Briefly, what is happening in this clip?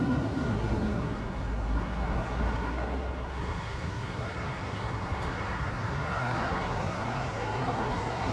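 Airbus A320-232's IAE V2500 jet engines running at low taxi power as the airliner taxis: a steady rumble and hiss that swells and eases.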